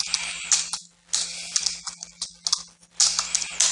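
Computer keyboard being typed on, faintly: runs of quick keystrokes in three bursts separated by short pauses, about a second in and about three seconds in.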